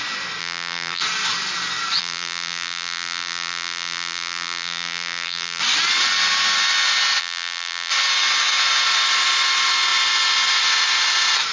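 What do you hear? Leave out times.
Electric RC car's motor and drivetrain revving under throttle.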